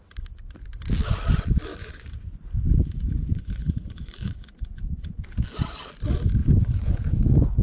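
Spinning reel clicking and whirring under the strain of a large sturgeon on a hard-bent rod, with a thin steady high whine through it and bouts of low rumble.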